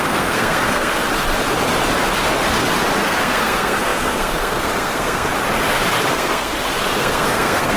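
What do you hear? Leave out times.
Rushing water.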